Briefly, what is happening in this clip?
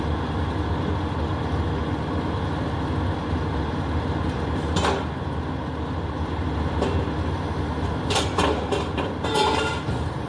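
Garbage truck's diesel engine running steadily.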